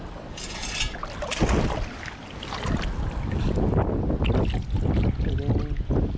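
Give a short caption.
Wind rumbling on the microphone, with water splashing and sloshing in bursts as a perforated stainless steel sand scoop is shaken in shallow sea water to sift sand.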